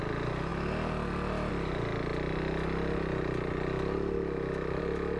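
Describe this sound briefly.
Motorcycle engine running at fairly steady revs, its pitch dipping and rising a little as the bike labours through wet sand.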